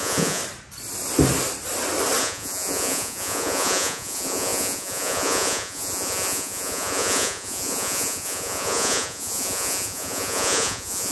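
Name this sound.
carpet rake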